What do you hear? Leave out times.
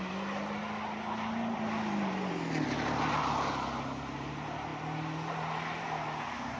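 A car engine revving at a meet, its pitch sagging and climbing again.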